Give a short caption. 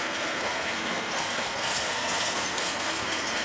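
Freight train passing close by.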